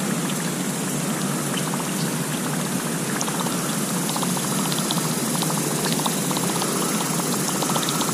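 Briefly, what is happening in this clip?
Fishing reel being cranked during a lure retrieve, a fine rapid ticking purr that comes in stretches, over a steady faint outdoor hiss.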